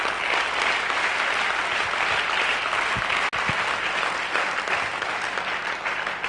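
A large seated audience applauding in a hall, steady clapping that tapers off near the end.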